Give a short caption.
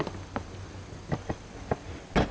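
Motorcycle seat being fitted onto the frame: its plastic seat base knocks and clacks against the bike.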